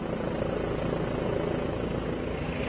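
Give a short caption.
Helicopter engine and rotor noise heard from inside the cabin.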